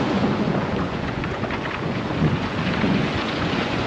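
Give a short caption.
Steady wash and hiss of sea surf on a shingle bank at high tide.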